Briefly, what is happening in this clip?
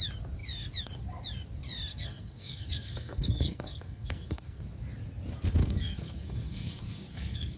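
White-eyes calling at the nest.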